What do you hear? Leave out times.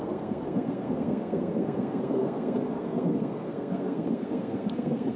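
Thunder rolling on in a long, continuous low rumble that swells and fades unevenly.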